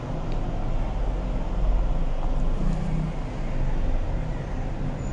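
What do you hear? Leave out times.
Steady low rumbling background noise with a faint steady hum running through it.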